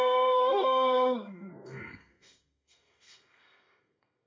Old man scream
oldman, old